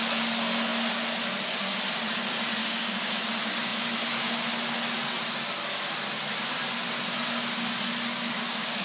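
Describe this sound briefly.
Battery-powered Nilfisk BA531D walk-behind scrubber dryer running while scrubbing: a steady rushing hiss from its vacuum motor with a low hum underneath.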